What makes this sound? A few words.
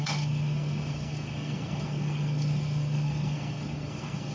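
washing machine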